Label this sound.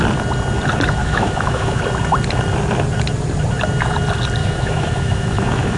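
fish stunner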